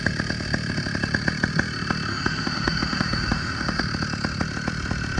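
Phantom 85 two-stroke bicycle engine kit running steadily at idle, a rapid, even train of firing pulses.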